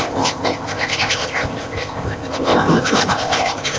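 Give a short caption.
Paintbrush strokes on a stretched canvas: short, irregular scratchy brushing and dabbing.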